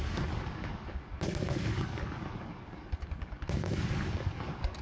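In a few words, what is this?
fireworks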